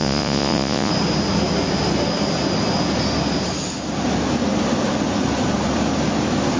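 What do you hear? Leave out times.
CO2 laser marking machine running as it marks leather.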